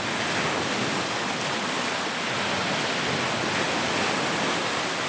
Ashbridges Bay Park, Toronto, ON, Canada - WLD 2018: Ashbridges Bay Park 2
Slightly larger waves than Ashbridges Bay Park 1, on rocks.